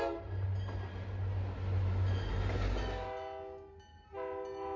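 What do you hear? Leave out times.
Diesel freight locomotive horns sounding in several separate blasts, over the low rumble of locomotive engines.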